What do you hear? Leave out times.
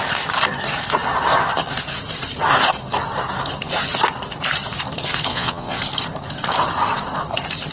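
Hands squeezing and kneading wet red sand slurry in a plastic tub: irregular squelching and sloshing of water with gritty crackles and small clicks.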